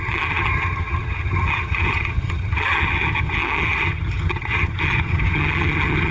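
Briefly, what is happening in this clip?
ATV engine running steadily under riding load on a rough dirt trail, with occasional knocks and rattles as the machine goes over bumps.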